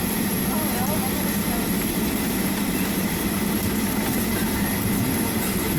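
Steady cabin noise inside a Boeing 757-200 taxiing after landing: the engines at idle and the low hum of the cabin, with no sudden changes.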